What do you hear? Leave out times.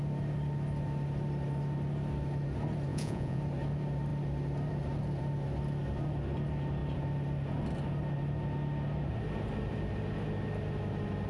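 Zhongtong LCK6180GC articulated bus's Doosan GL11K 11.1-litre inline-six CNG engine running with a steady low drone.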